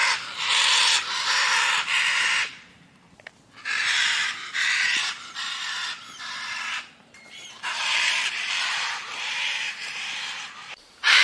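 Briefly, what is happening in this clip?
Scarlet macaw screaming: loud, harsh, rasping calls repeated in bouts of one to several, with short pauses between.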